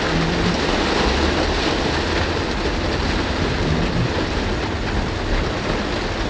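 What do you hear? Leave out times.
Heavy rain on a moving car, heard from inside: a steady hiss of rain on the roof and windscreen mixed with the rumble of the car and its tyres on the wet road.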